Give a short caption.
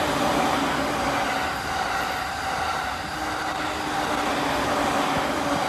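Electric multiple-unit commuter train passing through the station at speed without stopping: a steady rumble of wheels on rail with a humming tone.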